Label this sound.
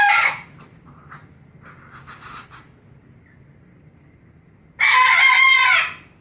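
rooster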